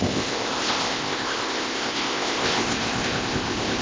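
Steady rushing noise of water and wind buffeting the microphone, with a faint steady engine hum beneath.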